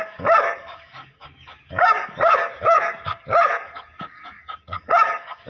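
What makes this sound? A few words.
dog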